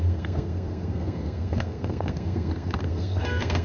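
Steady low hum with a few light clinks of a steel spoon against a steel bowl.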